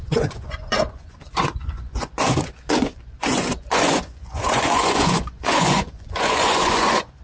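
Notched steel trowel scraping wet cement tile mortar across a concrete slab, combing it into ridges in repeated strokes: short scrapes mixed with longer sweeps, about one or two a second.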